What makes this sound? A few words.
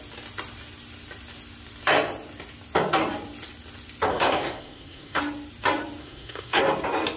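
griddle cooking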